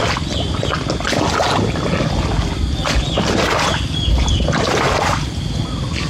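Scattered small splashes and sloshes at the surface of shallow floodwater around a submerged termite mound, where fish are rising to feed on termites. There are several short splashes, the biggest about one and a half, three and a half and five seconds in.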